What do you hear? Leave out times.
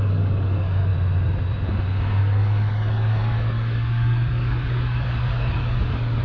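Motorcycle engine running steadily at road speed, a strong low drone under a wash of wind and road noise.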